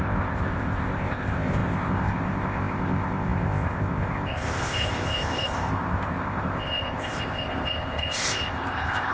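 Steady outdoor rumble and hiss. From about halfway through, a thin, high, steady tone sounds for about five seconds, breaking off briefly a few times.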